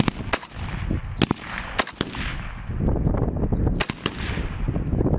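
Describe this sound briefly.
Small-arms gunfire: many sharp rifle shots at irregular intervals, singly and in quick runs, some close and very loud.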